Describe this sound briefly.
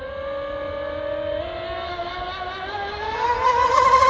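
HPR 135 electric RC racing catamaran's brushless motor (TP 5840, 1150 KV, on 10S) and propeller running at speed: a high whine that climbs steadily in pitch and grows louder as the boat nears.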